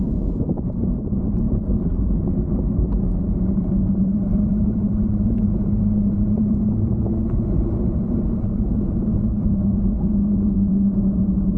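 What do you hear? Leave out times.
Steady low rumble of riding noise, wind and road, from a bike moving along a paved street.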